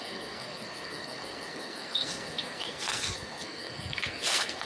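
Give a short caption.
Outdoor ambience: a steady high insect drone runs throughout.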